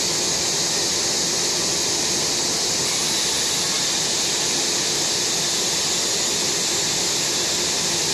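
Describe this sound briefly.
Large vertical band saw running continuously as timber is fed through its blade: a steady, unbroken high-pitched hiss with a faint constant hum underneath.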